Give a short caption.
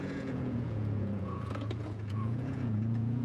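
Subaru Impreza WRX STI's turbocharged flat-four boxer engine heard from inside the cabin under hard driving.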